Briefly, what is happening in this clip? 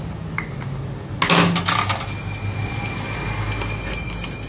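Desk-top handling of aluminium foil and small tools: light clicks and clinks.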